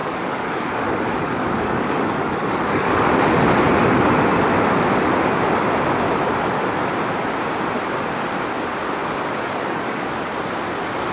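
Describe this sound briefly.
Ocean surf breaking and washing in around the rocks of a jetty.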